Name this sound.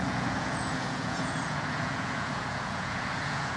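road traffic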